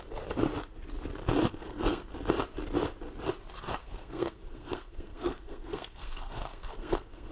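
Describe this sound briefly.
Crunching and chewing of refrozen ice coated in matcha powder: repeated bites into a slab of ice, with a constant run of sharp crackles as the pieces are chewed.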